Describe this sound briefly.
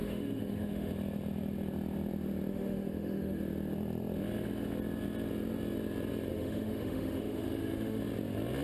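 Four-stroke Yamaha dirt bike engine running under way on a gravel trail, its pitch rising and falling with throttle and gear changes.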